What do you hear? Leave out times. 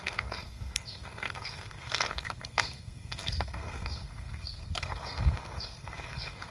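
Irregular rustling and crinkling handling noise, with a row of short high chirps repeating in the background.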